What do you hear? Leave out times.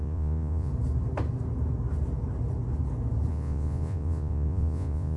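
A steady low rumble of room noise.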